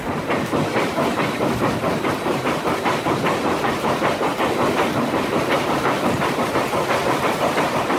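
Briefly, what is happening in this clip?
Southern Railway 2-8-0 consolidation steam locomotive #630 running under way: rapid, even exhaust chuffs with steam hiss and rail clatter.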